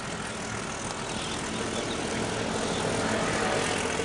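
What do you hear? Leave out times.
ALCO YDM-4 meter-gauge diesel locomotive's six-cylinder ALCO 251 engine chugging steadily under load as it pulls a passenger train away from a halt, smoking heavily.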